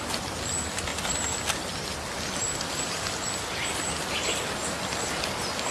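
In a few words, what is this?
forest ambience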